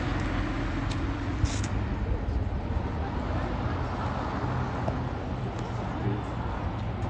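Diesel engine of a Setra city bus running as it pulls slowly toward the stop, a steady low hum, with a brief click about one and a half seconds in.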